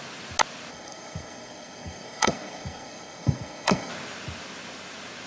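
Three sharp computer mouse clicks, spaced a second or two apart, with a few fainter soft knocks between them.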